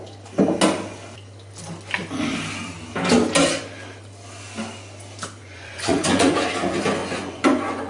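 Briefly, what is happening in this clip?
Boiled pig-head pieces and bones being moved and pulled apart in a stainless-steel tray, with irregular clatters and knocks of bone on metal, over a steady low hum.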